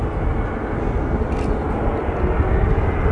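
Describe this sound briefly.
Jet airliner engines.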